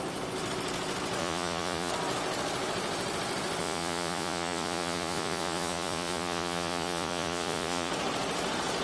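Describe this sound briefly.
Richpeace multi-head computerised embroidery machine with sequin devices stitching: a steady, even mechanical running noise from the heads and sequin feeders.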